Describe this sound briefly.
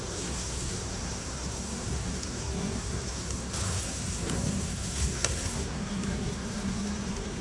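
Beef and seafood sizzling over a tabletop charcoal grill: a steady hiss, with a low steady hum underneath that drops out now and then.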